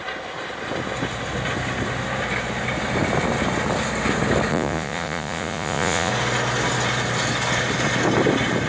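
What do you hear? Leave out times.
Tractor engine running steadily as it pulls a Güttler Greenmaster prism roller with tine harrow across a field, growing louder as it approaches.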